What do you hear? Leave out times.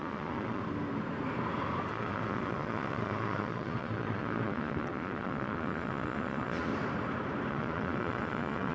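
Diesel semi-truck engines running as the trucks move off, heard across several separate clips.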